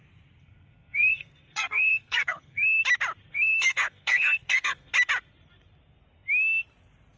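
Grey francolin calling: a run of about ten shrill whistled notes over some four seconds, upslurred notes mixed with sharply falling ones and coming faster toward the end, then one more upslurred note.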